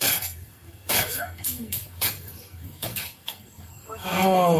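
Short sharp knocks at irregular spacing, about eight of them, from a fawda (digging hoe) chopping into field soil, then a person's voice briefly near the end.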